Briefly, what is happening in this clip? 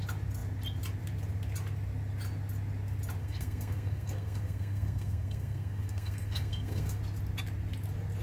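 Electric pet drinking fountain's pump humming steadily with water trickling from the spout, while society finches give many short, high chirps throughout.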